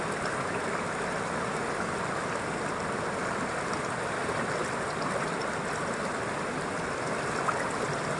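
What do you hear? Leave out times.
Fast, rocky mountain river rushing steadily through rapids around boulders.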